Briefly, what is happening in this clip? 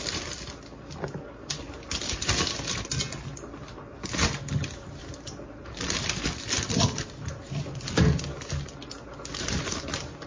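Plastic zip-top freezer bag crinkling and rustling as raw marinated chicken is handled between the bag and a metal pot.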